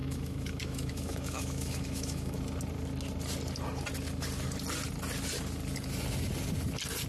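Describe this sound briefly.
Steady low hum of a car's engine idling, heard inside the cabin. Small clicks and scrapes of pizza being handled from the box are heard over it.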